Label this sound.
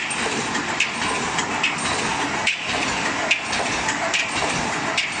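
mesh welding machine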